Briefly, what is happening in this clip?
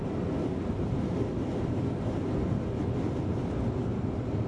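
Steady in-cabin road and engine noise from a 2001 Volvo V40 2.0i 16-valve four-cylinder petrol car cruising at speed, a continuous low drone with tyre rumble.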